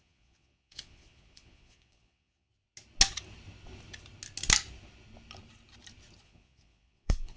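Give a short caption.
Sharp snaps and cracks of 3D-printed PLA plastic as the support and brim material is broken off a printed part by hand, with scratchy rubbing between the snaps. Half a dozen loud cracks come at irregular intervals.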